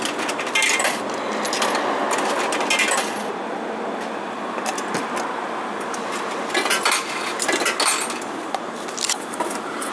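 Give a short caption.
Coins clinking one at a time into a retro noodle vending machine's coin slot: a series of sharp metallic clinks over the machine's steady hum.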